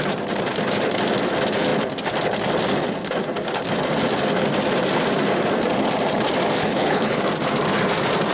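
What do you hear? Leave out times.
Dense hail, stones a little over 1 cm across, and heavy rain pelting a car's roof and body, heard from inside the car as a steady drumming made of countless small hits.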